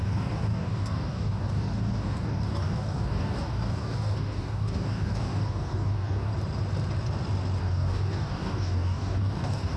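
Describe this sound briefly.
Diesel engine of an unladen truck, heard from inside the cab while driving.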